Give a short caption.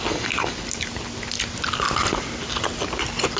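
Crunching and chewing of a crispy breaded KFC hot wing being eaten: many small crackles of the breading.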